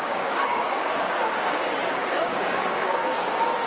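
A dog barking and yipping a few times over a steady murmur of crowd voices.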